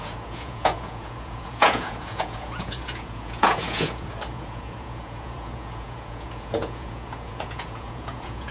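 Trading-card hobby box and clear plastic card holders being handled: the box lid coming open, then several sharp clicks and taps of plastic and cardboard, over a low steady hum.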